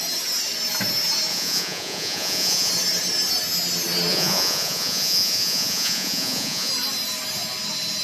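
A spanner working the spring bolts of a motorcycle's wet clutch pressure plate: faint metal clicks and scraping, over a steady high hiss that drops out briefly near the end.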